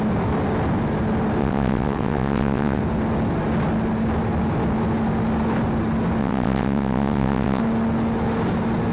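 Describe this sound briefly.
Inside a 103 series electric commuter train running between stations.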